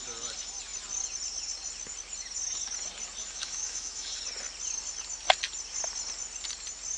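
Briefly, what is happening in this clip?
Steady, high, pulsing insect chorus in bush.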